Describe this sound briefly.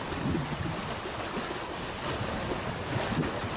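Steady rush of water flowing along a stone-lined village irrigation channel, with water pouring from spouts into it.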